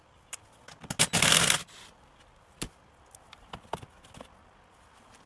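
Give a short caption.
Cordless impact driver running in short bursts of rapid hammering, about five of them, loosening bolts on a jet ski.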